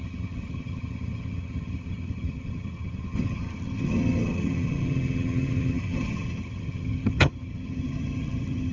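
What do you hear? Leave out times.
Kawasaki Ninja ZX-10R's inline-four engine under way.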